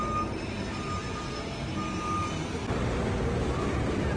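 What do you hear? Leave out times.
A vehicle's reversing alarm beeping over street noise.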